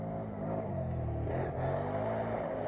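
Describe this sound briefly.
Off-road vehicle engines revving hard through mud and water, the pitch rising and falling with the throttle.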